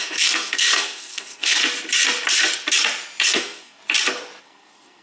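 Socket wrench ratcheting in quick short strokes, about a dozen rasping clicks roughly three a second, as it runs the drain plug back into an automatic transmission oil pan. The strokes stop about three and a half seconds in.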